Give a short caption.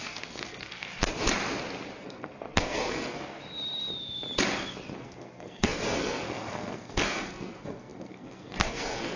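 AONE Super 60 Shots multi-shot aerial firework cake firing.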